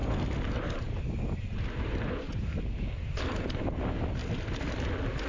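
Mountain bike descending a dirt singletrack at speed: wind rushing over the microphone, with the rumble of knobby tyres on the dirt and short rattles and knocks from the bike over bumps.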